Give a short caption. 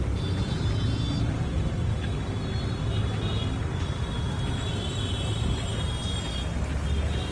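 Hot oil sizzling in a large kadhai as red marinated chicken is poured in, over a steady low rumble of road traffic.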